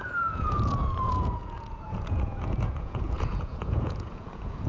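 An emergency vehicle siren winding down in one long falling wail that fades out about two and a half seconds in, over heavy wind rumble on the microphone and scattered knocks.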